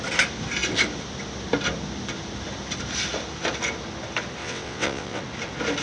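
Thin aluminum siding sheet being slid into and positioned on a portable sheet-metal brake: scattered light clicks, taps and rattles of the sheet against the brake, with a sharper knock near the end.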